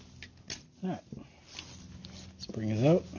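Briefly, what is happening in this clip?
Scattered sharp metal clicks and light scrapes of a flat-blade screwdriver working a coiled retaining spring off the clutch dog of an outboard gearcase prop shaft, unwinding it to free the pin that holds the clutch dog. A faint low hum runs underneath.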